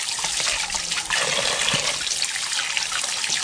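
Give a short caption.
Water running from an outdoor tap into a metal basin while vegetables are rinsed under it by hand.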